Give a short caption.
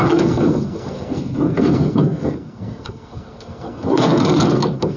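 Rustling and scraping handling noises as the hood of a Wade Rain wheel-line irrigation mover is lifted, in several irregular bursts.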